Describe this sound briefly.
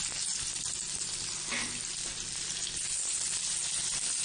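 Hot oil sizzling loudly as semolina-coated Bombay duck (bombil) fillets are laid into the frying pan to shallow-fry.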